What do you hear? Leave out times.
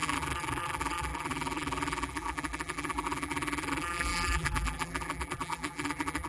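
Small 50cc two-stroke dirt-bike engine under way, revving up and easing off again and again, its pitch rising and falling with the throttle and gear changes.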